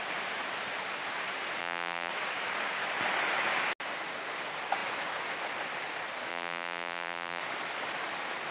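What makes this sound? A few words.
running water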